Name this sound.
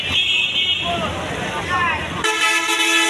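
vehicle horn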